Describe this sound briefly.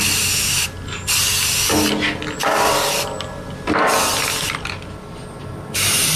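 Aerosol can of spray primer sprayed in repeated hissing bursts.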